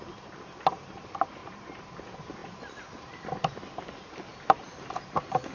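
Runners' footfalls on a gravel and dirt trail: scattered, irregular steps, more of them in the second half as the runners draw near.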